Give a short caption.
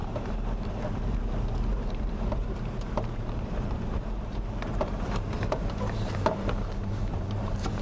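Vehicle engine running with a steady low hum, heard from inside the cabin while driving slowly over a snow-covered road, with scattered knocks and rattles.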